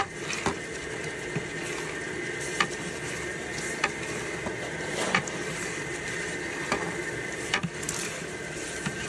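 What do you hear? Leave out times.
Long metal ladle stirring thick gravy in a large aluminium cooking pot, scraping and knocking against the pot wall at irregular moments over a steady hiss and hum.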